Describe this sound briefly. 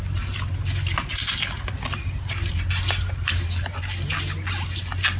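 Plastic cling film being wound tightly by hand around a tube, giving scattered sharp crackles and peeling sounds as the sticky film pulls apart from itself, over a steady low hum.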